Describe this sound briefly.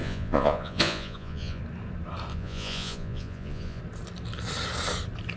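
A metal fork clinking and scraping against a metal pan as noodles are picked up and eaten, with a few slurps, over a steady low hum.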